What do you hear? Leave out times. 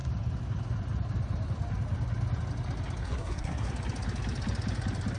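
Diesel engine of a vintage tractor idling close by: a steady low, evenly pulsing run.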